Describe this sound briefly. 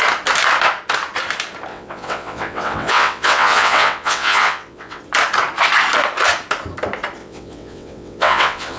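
Rottweiler puppy nosing and pawing a Dog Tornado puzzle toy: the stacked plastic layers spin and rattle, and the toy scrapes and clatters across the hard floor in irregular bursts.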